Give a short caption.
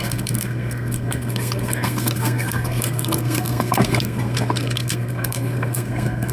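Snap-off utility knife blade cutting and scraping an EVA foam fishing float: a run of small clicks and scratchy cuts.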